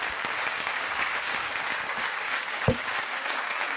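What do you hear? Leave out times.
Audience applauding steadily.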